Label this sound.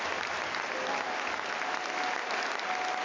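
applause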